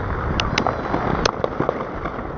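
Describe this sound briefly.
Aerial fireworks bursting.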